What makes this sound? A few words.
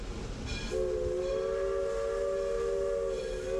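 steam whistle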